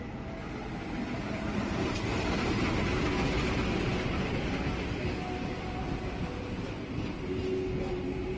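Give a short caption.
Passenger train rolling into the station platform.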